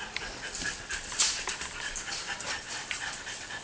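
A French bulldog panting steadily, with a few light clicks about a third of the way through.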